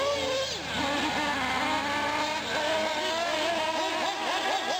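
Several nitro-powered 1/8-scale RC trucks' small two-stroke glow engines running together on the track, each whining high and rising and falling in pitch as the throttle opens and closes.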